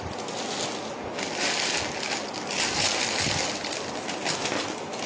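Soft rustling and handling noises as pieces of jewellery are put away and the next one taken out, coming in a few short patches over a low steady hiss.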